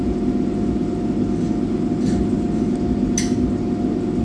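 500-watt short wave diathermy unit running with a steady electrical hum while its tuner knob is turned, with two faint clicks partway through.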